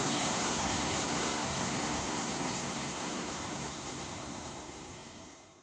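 Rushing white water of small rapids pouring over rock ledges, a steady wash of noise that fades out gradually to silence near the end.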